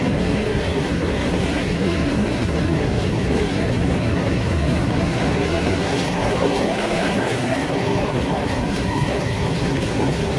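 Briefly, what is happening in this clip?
Freight train's covered hopper cars rolling past at close range, a loud, steady rumble of steel wheels on the rails.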